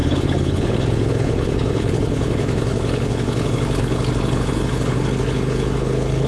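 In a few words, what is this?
tractor engine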